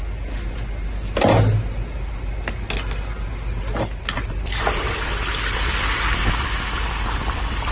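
Rice-flour batter poured into hot oil in a cast-iron pan, sizzling steadily from about four and a half seconds in. A single sharp knock about one and a half seconds in is the loudest sound, with a few faint clicks after it.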